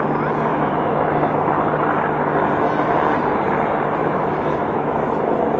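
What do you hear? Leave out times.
Distant fireworks display heard as a continuous rumble and crackle, mixed with a murmuring crowd and a steady low hum underneath.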